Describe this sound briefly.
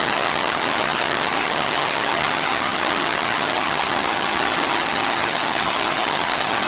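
A rocky mountain creek pouring over small waterfalls and boulder cascades: a steady, full rush of water.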